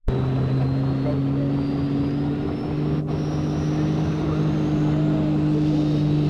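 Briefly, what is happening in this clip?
Dodge Ram's Cummins diesel held at full throttle pulling a weight-transfer sled.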